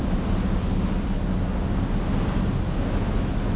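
Sightseeing boat running at speed: wind buffets the microphone over the rush of the wake, with a steady low engine drone underneath.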